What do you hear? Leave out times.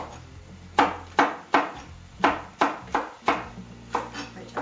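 Chef's knife slicing a green chili pepper into rings on a wooden cutting board.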